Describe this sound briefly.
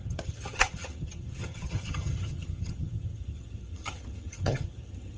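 Paper instruction sheet and cardboard box being handled: rustling with a few sharp crinkles and taps, over a low rumble.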